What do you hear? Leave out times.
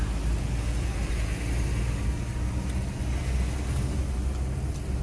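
Peugeot 308 being driven, heard from inside the cabin: a steady low engine and road drone.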